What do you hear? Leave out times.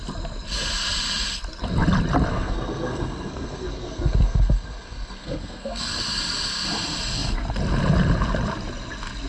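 Scuba diver breathing through a regulator underwater.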